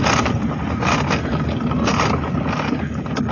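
Gravity luge cart rolling downhill on an asphalt track, its wheels making a steady low rumble with a few short rattles.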